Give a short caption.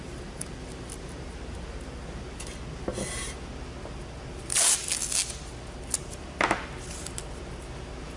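Masking tape being pulled off its roll in several short rasping rips.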